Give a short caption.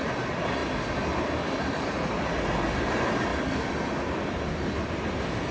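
Freight train cars rolling past close by: steel wheels on rail making a loud, steady rolling noise that holds evenly throughout.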